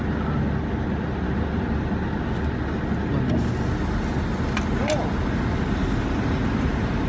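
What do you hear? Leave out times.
Steady low rumble of a stationary car heard from inside its cabin, the engine idling, with distant road traffic.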